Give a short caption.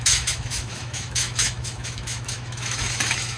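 Aluminium foil crinkling and rustling as a smoked pork butt is wrapped in it.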